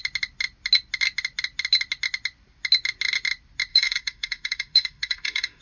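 GQ GMC-600+ Geiger counter beeping out its counts: short, high beeps in rapid, irregular clusters, at a rate of around 900 counts per minute. Its pancake tube is held right up against a radioactive object, well above background.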